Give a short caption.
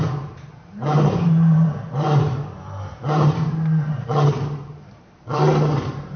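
Male lion roaring.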